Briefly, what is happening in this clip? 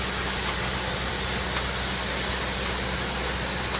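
People talking over the steady hum of a walk-behind road line-striping machine.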